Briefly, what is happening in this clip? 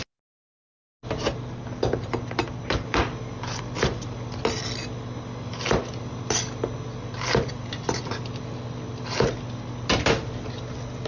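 Plastic produce bag crinkling as long eggplants are unwrapped.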